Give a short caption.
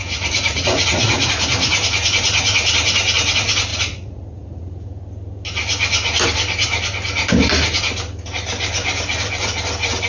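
Wire whisk beating thin teff batter in a small metal saucepan on the hob.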